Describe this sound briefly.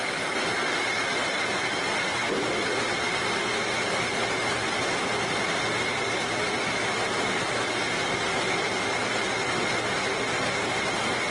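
Rotary bottle labeling machine running at production speed on a bottling line: a loud, steady mechanical din with a constant high whine.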